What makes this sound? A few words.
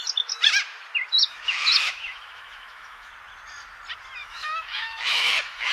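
cockatoo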